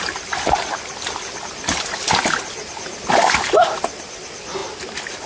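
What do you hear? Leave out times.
Hands splashing and sloshing in a shallow rocky stream while grabbing catfish from under the stones: irregular splashes, some sharper than others.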